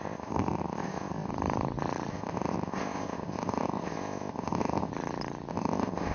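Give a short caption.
Domestic cat purring close up while being stroked on the head.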